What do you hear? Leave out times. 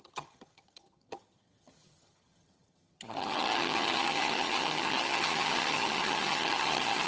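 A few light clicks and knocks as the jar of an electric mixer-grinder is handled and set on its base.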